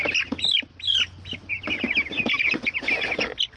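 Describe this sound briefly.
A flock of young meat chickens peeping constantly in quick, high chirps, with some wing flapping and a few sharp knocks as the birds are handled in a wire crate.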